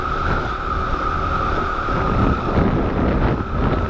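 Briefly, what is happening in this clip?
Motorcycle cruising at road speed, heard from the rider's seat: the engine runs under a heavy rush of wind on the microphone, with a steady high whine over it.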